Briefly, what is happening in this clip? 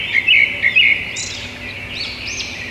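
Songbirds chirping and trilling in repeated bursts, over a faint steady hum.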